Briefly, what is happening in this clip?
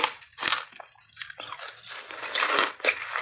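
Ice being bitten and chewed close to a clip-on microphone: a stream of sharp crunches. There are stretches of dense, continuous grinding as mouthfuls are broken down.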